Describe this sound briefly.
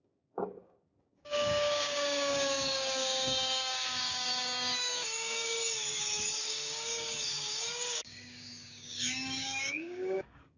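Workshop power tools working metal.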